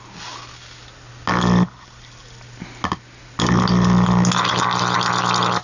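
Microwave oven transformer driving a high-voltage arc between two wire probes held close together under water: a loud buzzing crackle that comes in bursts. There is a short burst about one and a half seconds in and a sharp click near three seconds, then a two-second burst that cuts off suddenly near the end. A faint low hum continues between the bursts.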